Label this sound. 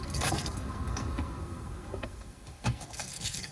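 car engine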